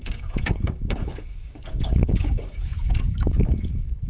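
Wind buffeting the microphone and water lapping against the jon boat's hull, a steady low rumble that grows louder about halfway through, with a few light knocks.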